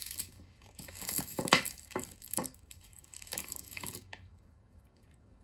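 Crinkling and rustling of packaging handled by hand, with small clicks and taps, for about four and a half seconds before it stops.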